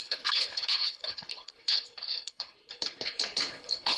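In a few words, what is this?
spoon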